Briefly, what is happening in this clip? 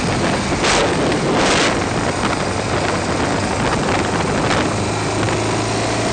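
Motorcycle-and-sidecar engine running steadily on the move, with heavy wind rushing and buffeting on the microphone.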